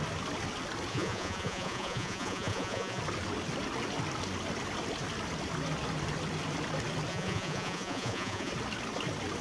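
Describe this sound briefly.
Water running steadily over rocks in a small cascade into a garden pond, a constant trickling rush.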